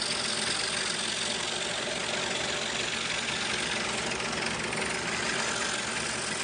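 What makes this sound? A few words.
scroll saw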